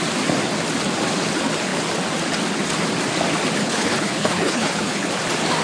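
Swimmers splashing as they swim front crawl in an indoor pool, a steady wash of water noise.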